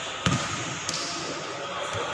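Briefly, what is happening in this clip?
Volleyball being struck and bouncing on a hard indoor court: about five sharp smacks, irregularly spaced, each echoing in the hall.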